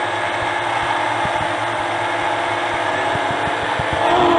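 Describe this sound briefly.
FPV quadcopter's brushless motors and propellers whining steadily in flight, the pitch stepping up and down with throttle.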